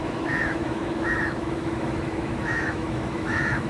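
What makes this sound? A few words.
bird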